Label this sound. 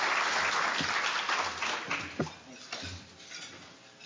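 applause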